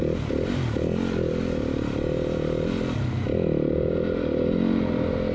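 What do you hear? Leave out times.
Dirt bike engine revving up and down as the bike is ridden.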